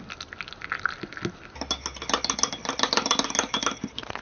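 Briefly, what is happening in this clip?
A metal teaspoon clinking against a ceramic mug while a cup of instant coffee is made. There are a couple of single taps.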